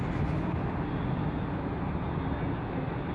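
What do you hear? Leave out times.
Steady low rumble of a vehicle in motion, with a faint low hum and no distinct events.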